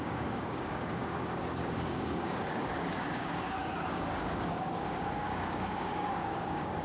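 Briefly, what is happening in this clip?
Go-kart engine heard on board during a race, running hard. Its pitch rises and falls repeatedly as the kart accelerates and slows through the corners.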